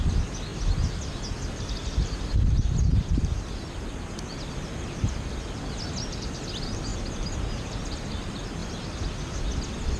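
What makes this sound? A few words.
goldfinch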